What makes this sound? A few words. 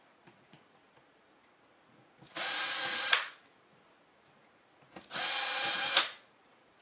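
electric screwdriver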